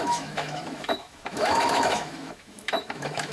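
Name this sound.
sewing machine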